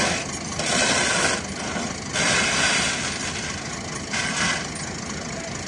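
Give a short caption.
Massey Ferguson 240 tractor's three-cylinder diesel engine chugging rapidly under heavy load as it drags an overloaded trailer.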